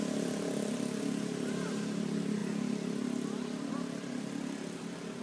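An engine running steadily at low revs, slowly growing fainter, with a few faint short chirps over it.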